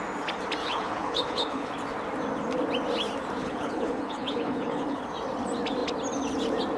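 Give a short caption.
Small birds chirping in many short, high notes, mixed with soft clucking from a family of California quail feeding on seed, over a steady background hiss.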